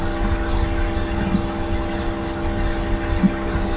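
Steady electrical hum, several even tones held level, over a faint low rumble of room noise.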